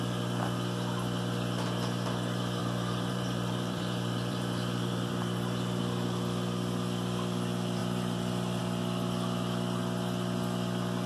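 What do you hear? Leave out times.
Aquarium equipment running: a steady, unchanging electrical hum with a faint hiss over it.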